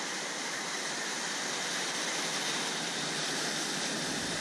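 Surf washing up the beach: a steady rush of small breaking waves and foam.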